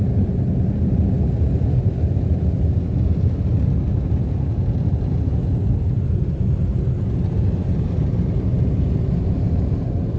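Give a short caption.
Ryko SoftGloss XS soft-touch rollover car wash working over the car, heard from inside the cabin as a steady, muffled low rumble of its spinning foam brushes and water spray.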